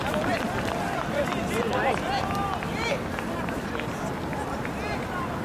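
Soccer players calling out to each other across the pitch during play: faint, scattered voices over a steady outdoor hum, with light knocks now and then.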